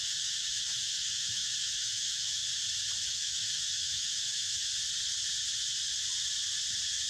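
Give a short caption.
Steady chorus of insects, a dense high-pitched hiss that never lets up.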